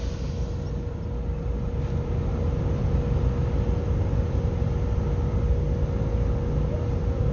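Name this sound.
machinery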